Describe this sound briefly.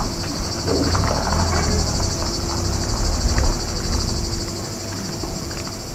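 A chorus of cicadas singing steadily and high.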